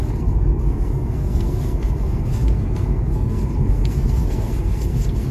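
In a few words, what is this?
car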